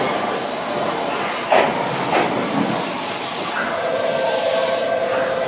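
A Tokyu 7000-series electric train runs into the platform and slows, with steady running noise and one sharp clunk about one and a half seconds in. In the second half there is a steady whine and repeated bursts of hissing as the train comes to a stop.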